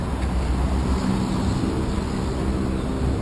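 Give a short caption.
City street traffic: vehicle engines running and passing at a busy intersection, as a steady low rumble.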